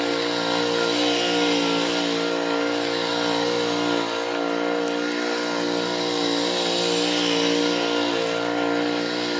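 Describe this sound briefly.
Case Ingersoll garden tractor engine running at a steady speed with a buzzy note that sounds like a two-stroke, as the tractor drives and turns.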